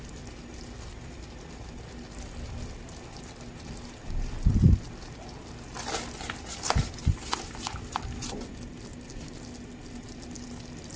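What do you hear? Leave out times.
Cream sauce simmering in a cast iron skillet.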